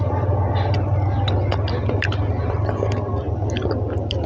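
Close-up chewing of a mouthful of mutton curry and rice, with many short wet mouth clicks and smacks, one sharper than the rest a little after two seconds. A steady low hum runs underneath.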